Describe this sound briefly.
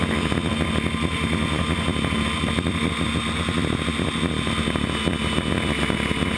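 Electric motors and propellers of an FPV model aircraft, heard from its onboard camera, running steadily at flight speed with a whine of propeller hum.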